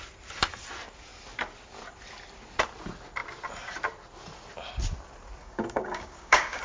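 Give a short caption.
Paint rollers rolling liquid concrete primer across a concrete slab and being dipped in a plastic bucket: faint rubbing with scattered, irregular clicks and taps.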